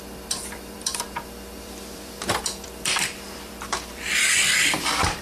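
Scattered light clicks and knocks of a hand handling an electric griddle and its cord, with a short rustling scrape about four and a half seconds in.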